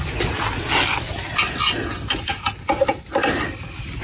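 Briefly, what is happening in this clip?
Screwdriver working the screws out of a small ATV's rear brake drum cover.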